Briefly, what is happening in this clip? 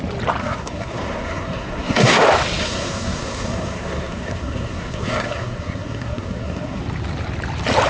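Small, gentle waves lapping and sloshing at the shoreline: a few short splashes.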